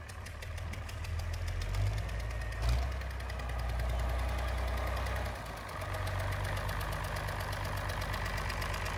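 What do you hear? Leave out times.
International Harvester 560 six-cylinder diesel tractor engine running as the tractor is driven slowly.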